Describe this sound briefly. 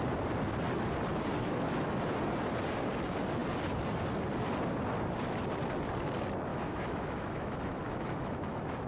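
Wind rushing over the microphone of a moving Royal Enfield Classic 350 motorcycle, with the bike's single-cylinder engine running under it at a steady level.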